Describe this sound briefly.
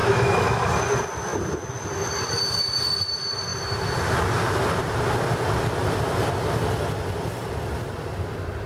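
ALn 663 diesel railcar approaching and passing close.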